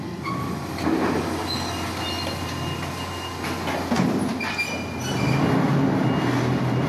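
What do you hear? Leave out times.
Automatic wooden-pallet feeder and conveyor of a concrete block production line running.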